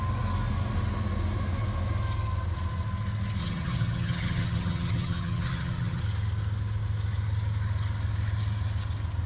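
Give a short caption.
Freight train rolling past, its steel wheels clattering over the rail joints.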